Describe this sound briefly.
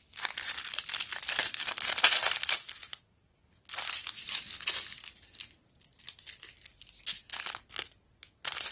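Thin plastic sachets of round diamond-painting drills crinkling and rustling as they are picked up and handled, in irregular bursts with short pauses.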